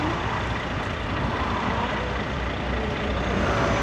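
Highway traffic noise: the steady rush of passing trucks and cars, growing louder near the end as a vehicle comes closer.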